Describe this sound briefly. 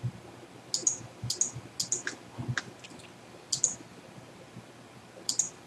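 Computer mouse and keyboard clicks from someone working at a PC.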